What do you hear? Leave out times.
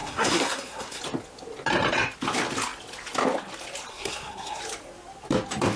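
Dishes being washed by hand in a stainless steel sink: water sloshing and splashing as plates and mugs are scrubbed with a sponge. Ceramic plates and mugs knock and clink irregularly against each other and the steel as they are handled and set down.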